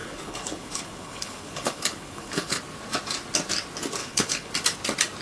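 HM25 elevator push buttons clicking as they are pressed and handled: a string of irregular light clicks and taps, coming thicker in the second half.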